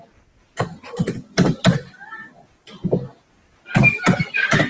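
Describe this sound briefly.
Typing on a computer keyboard. A few scattered keystrokes come first.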